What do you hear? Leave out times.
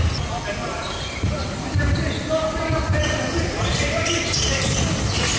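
Basketball game on a hardwood court in a large echoing hall: the ball knocking on the floor as it is dribbled, several short high sneaker squeaks, and the shouting and chatter of players and spectators.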